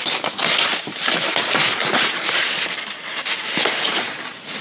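Paper rustling and sliding as a paper receipt folder and card sheets are handled and their pages turned: a quick run of crisp rustles in the first couple of seconds, thinning to a few softer ones and a light tap near four seconds.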